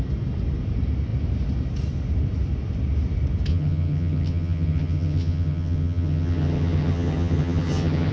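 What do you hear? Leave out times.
Steady low rumble of a moving train heard from inside the passenger car, with a few faint clicks and rattles.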